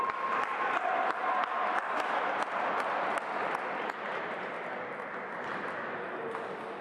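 Table tennis ball clicking sharply off bats and table during a rally, a few short hits each second, over the steady chatter of a crowd in a hall.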